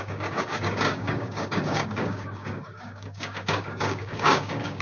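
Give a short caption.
Green plastic wrapping film crinkling and rustling under the hands as a tall package is handled and wrapped, with many short, sharp rasps and crackles coming in quick irregular runs.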